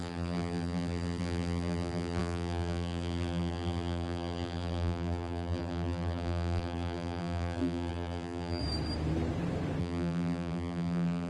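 Low, steady engine rumble of road traffic, swelling about nine seconds in as a heavy vehicle runs close by.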